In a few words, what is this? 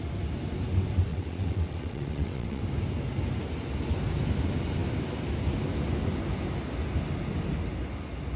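subway train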